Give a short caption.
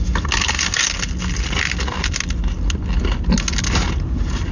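Paper pie sleeve crinkling and the crisp crust of a fried apple pie crunching as it is bitten and chewed: irregular runs of crackles and rustles in several bursts.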